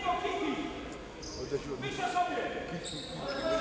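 A basketball bouncing on a hardwood court in a large, echoing sports hall, with voices in the background.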